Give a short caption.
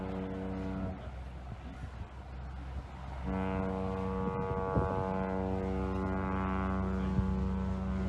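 Cruise ship horns sounding long blasts.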